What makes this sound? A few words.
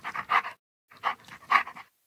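wolf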